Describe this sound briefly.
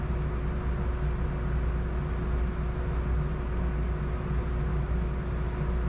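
Inside a Siemens S70 streetcar standing or barely moving: a steady low rumble with a constant electrical hum from the car's onboard equipment, unchanging throughout.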